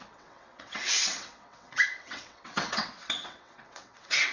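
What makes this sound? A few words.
breathing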